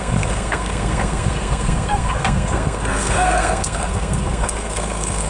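JCB 3DX backhoe loader's diesel engine running steadily while its rear bucket digs and curls a load of soil, with scattered clicks of soil and stones. A brief higher-pitched honk-like sound comes about three seconds in.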